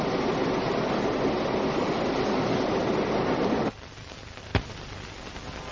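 Steady hiss and crackle of an old film soundtrack over blank leader, dropping abruptly about four seconds in. A single sharp pop follows a little under a second later.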